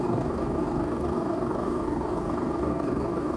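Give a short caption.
An engine running steadily at constant speed, a low hum with several even tones that neither rises nor falls.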